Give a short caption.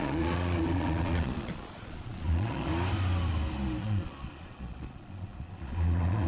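Off-road jeep engine revving as it churns through a mud hole.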